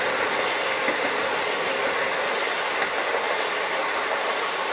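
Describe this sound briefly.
PKP Intercity ED161 (Pesa Dart) electric multiple unit passing through a station.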